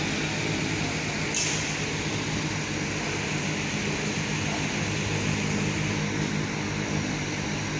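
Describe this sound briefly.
Steady hum and whoosh of a CO2 laser engraving machine running, its fans and motors droning evenly.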